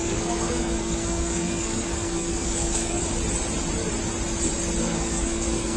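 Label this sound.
bakery machinery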